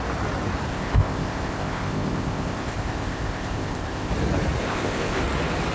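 Shallow stony stream running fast, a steady rush of water with low rumble, and a short low thump about half a second in.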